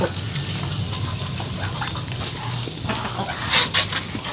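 Chickens and Muscovy ducks crowding to feed, with soft animal calls, scattered small taps and scuffles, and a short flurry of wing flapping about three and a half seconds in.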